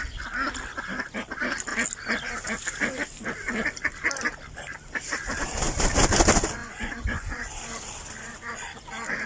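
Muscovy ducks calling with many short, repeated calls. About five and a half seconds in, one flaps its wings hard for about a second, a loud whooshing flurry, the loudest sound here.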